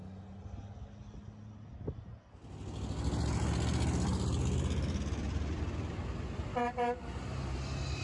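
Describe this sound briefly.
Heavy trucks passing in traffic, engines running, and sounding their horns.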